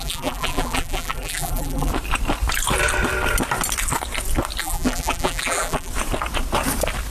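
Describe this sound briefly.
Close-miked mouth chewing spicy chili-oil-coated food, with many short wet clicks and smacks.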